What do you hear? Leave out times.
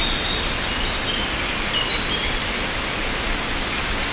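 Small birds chirping and twittering in short, quick calls scattered throughout, over a steady background hiss.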